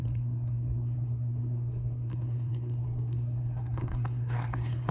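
Steady low hum with faint rustling and soft clicks from a hardcover picture book being held and turned, the clicks coming more often near the end.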